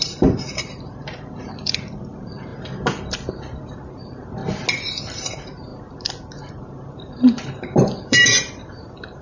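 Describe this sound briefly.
Metal spoon and fork clinking and scraping against plates during a meal of noodles, in scattered irregular clicks with a few sharper knocks.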